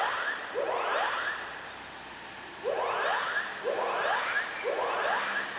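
Elementary school's fire alarm sounding: rising whooping tones in sets of three, about a second apart, with a pause of about two seconds between sets.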